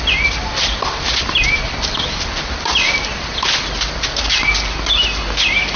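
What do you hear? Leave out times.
Tennis ball struck by rackets and bouncing on a hard court during a doubles rally: sharp pops at uneven intervals.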